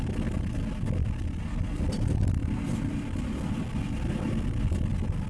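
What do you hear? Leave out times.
Steady low rumble of a vehicle's engine and tyres driving slowly along an unpaved road.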